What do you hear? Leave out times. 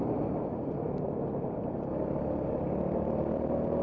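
Trail motorcycle engine under way, its revs climbing again and again as the throttle is opened and dropping back between pulls.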